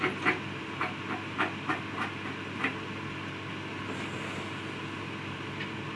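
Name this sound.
bandsaw wheel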